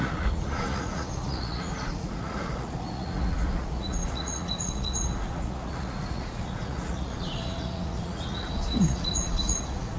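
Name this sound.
footsteps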